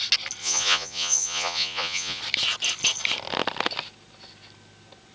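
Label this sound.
rustling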